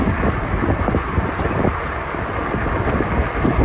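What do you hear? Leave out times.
Wind rumbling on the microphone of a moving bicycle, with irregular knocks and rattles from the bike over the road surface.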